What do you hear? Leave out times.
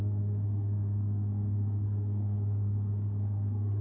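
Dash 8 turboprop's engines and propellers droning, heard from inside the cabin just after lift-off and through the climb-out: a loud, steady low hum with a strong propeller tone.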